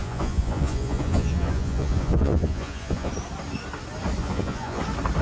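Vintage 1928 streetcar rolling along the track: a steady rumble of steel wheels on rail, with knocks and clatter as it runs over rail joints, the heaviest just before the halfway mark.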